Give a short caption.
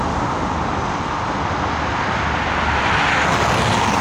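Birds calling in short, scattered high calls over quiet outdoor ambience.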